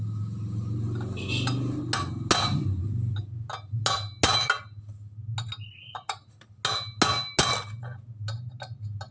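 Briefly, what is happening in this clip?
Steel punch striking the Honda Beat crankshaft assembly: sharp metallic taps in quick clusters of three to five.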